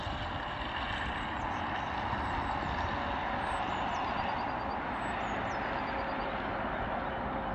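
Road traffic: cars passing with a steady tyre noise, with a few faint bird chirps over it. A faint steady hum sets in about six seconds in.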